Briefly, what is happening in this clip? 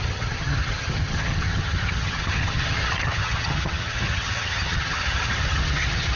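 Wind buffeting the microphone in a steady low rumble, over small waves washing on a sandy shore. A few brief splashes come from feet wading in the shallows.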